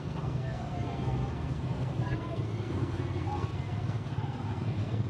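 A motor vehicle engine idling steadily, under faint background chatter.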